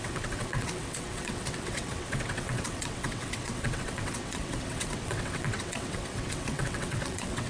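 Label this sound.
computer keyboard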